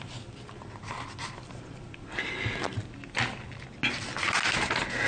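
Paper rustling as the pages of a softcover activity book are handled and turned: a couple of light taps about two and a half seconds in, then a longer rustle of paper in the last two seconds.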